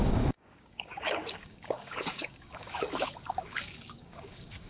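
Water and wind noise by the shallows that cuts off about half a second in, followed by footsteps in sand: a run of short, irregular soft crunches for about three seconds, fading near the end.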